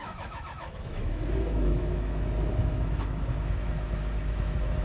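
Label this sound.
excavator engine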